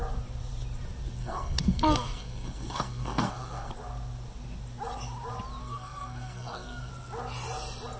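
Chickens clucking faintly, with the rustle of potato stalks and soil as a girl digs by hand.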